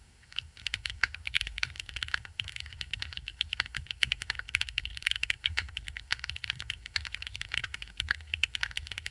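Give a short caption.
Steady typing on a Peac Design PLX mechanical keyboard: lubed, filmed and polished Cherry MX Black linear switches with 62 g springs on an aluminium plate with plate foam, under GMK ABS keycaps. Rapid keystroke clacks run on with a few short pauses, and the switches still have some audible scratch, as the uploader says.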